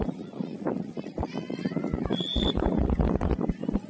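Distant voices shouting across a youth soccer pitch as play runs upfield, over many short irregular thumps. A brief high steady tone sounds just past the middle.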